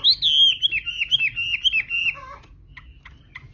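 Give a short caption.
A wild-caught Chinese hwamei singing loudly: fast, varied runs of whistled and warbled notes in long bursts, broken by a few short pauses, and ending on a repeated whistled phrase.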